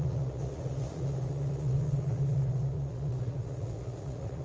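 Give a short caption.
Aerial tramway cabin running along its track ropes, heard from inside the cabin: a steady low hum and rumble that gently swells and eases.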